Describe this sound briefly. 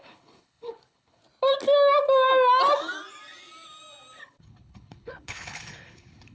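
Voices.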